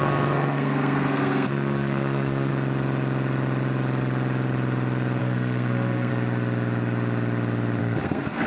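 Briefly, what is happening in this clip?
Datsun 280ZX's straight-six engine and exhaust running as the car drives at 25-35 mph, heard from a microphone on the outside of the car.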